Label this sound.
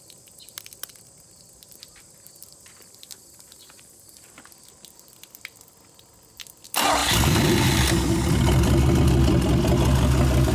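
car engine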